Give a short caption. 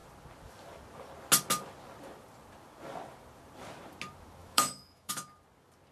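Hand hammer striking a steel touchmark stamp held against hot bar stock on an anvil.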